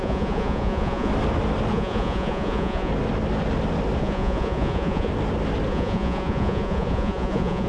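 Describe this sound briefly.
Motorcycle cruising at highway speed: a steady engine note under constant wind rush on the microphone.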